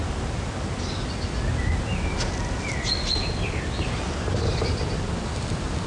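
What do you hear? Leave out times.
Small songbirds chirping now and then in short high calls, some sliding up or down, over a low outdoor hiss.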